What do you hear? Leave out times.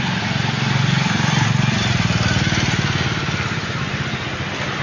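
Street traffic: motor vehicles running along the road.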